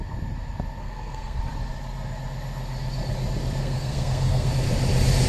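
A Colas Rail Freight diesel locomotive hauling a freight train approaches. Its engine is a steady low drone that grows louder throughout, with the hiss of wheels on rail rising near the end.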